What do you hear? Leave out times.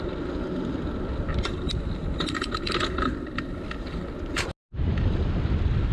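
Wind rushing over the microphone of a camera riding along on a bicycle.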